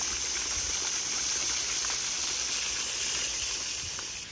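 Fountain water splashing steadily: jets falling onto a rock pile and water pouring over a stone wall into a pool. A few low thumps near the end.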